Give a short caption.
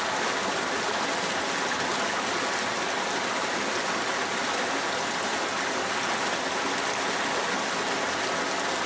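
River water flowing over a low weir.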